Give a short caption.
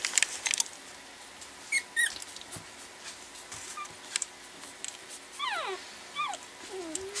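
Four-week-old Pekingese puppies wrestling on blankets.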